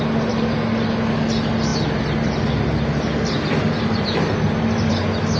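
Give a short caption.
Small birds chirping in many quick, short notes throughout. Under them is the low, steady drone of the express train's diesel locomotive, which grows gradually louder as the train approaches and passes.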